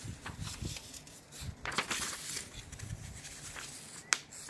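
A folded paper instruction sheet rustling and crackling as it is unfolded and handled, with a sharp click about four seconds in.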